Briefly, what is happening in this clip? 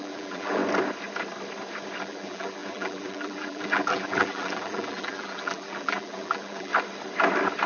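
Running noise of a JR West 283 series electric limited express train heard from the cab, sped up fivefold. A steady hum sits under a dense, fast clatter of clicks from the wheels on the track.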